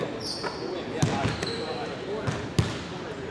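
Basketballs bouncing on a gym court: several irregular thuds, with a short high squeak about half a second in.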